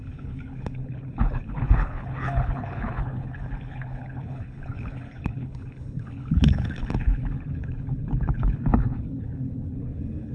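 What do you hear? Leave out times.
Muffled underwater sound through a camera's waterproof housing: water sloshing and gurgling over a steady low hum, with several knocks and bumps against the housing.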